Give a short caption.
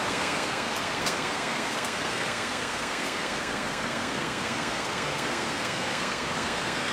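Steady rain, an even hiss with no pitch, with a few sharp ticks scattered through it.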